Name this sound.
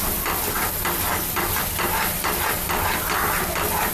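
stirring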